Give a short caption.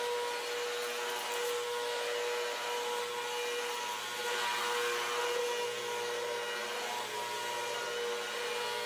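Vacuum cleaner running steadily: a constant motor whine over rushing air, swelling and dipping a little in loudness.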